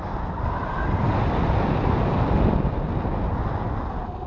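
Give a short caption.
Wind rushing over the camera microphone of a paraglider in flight, a steady roar that swells and eases in gusts.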